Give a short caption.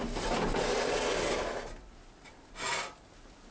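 Sharp Healsio oven being loaded: a metal baking sheet carrying a chiffon cake pan scrapes as it slides into the oven.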